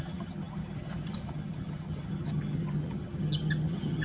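Outdoor forest ambience: scattered brief high chirps and clicks, typical of small birds, over a steady low hum.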